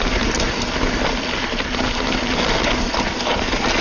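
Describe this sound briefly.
Santa Cruz Bronson mountain bike riding a rough dirt trail: wind rumble on the camera microphone, tyre noise and frequent knocks and rattles from the bike over the ground, over a steady low hum.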